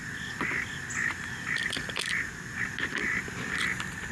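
Scattered plastic and metal clicks and scrapes as the side cover of a mini battery chainsaw is lifted off and the loosened chain and bar are handled.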